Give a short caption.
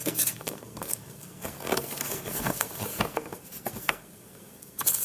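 Crinkling and rustling of plastic wrapping and paper being handled in a cardboard box, with small irregular clicks and scrapes.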